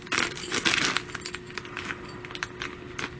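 Clear plastic bag crinkling as it is handled, with a dense burst of crackling about half a second to a second in, then scattered light crackles.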